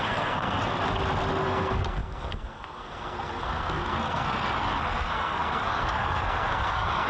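Highway traffic: a steady rush of cars and trucks going by. It fades about two seconds in as one passing vehicle recedes, then swells again as more approach.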